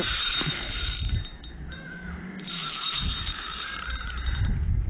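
Spinning reel being cranked against a hooked fish, its gears whirring in two spells with a quieter pause of about a second between them, and runs of quick clicks. A short, louder low sound comes right at the start.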